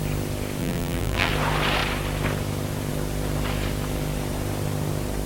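A brief, faint rustle of brush and leaves about a second in, and a fainter one later, over a steady low hum.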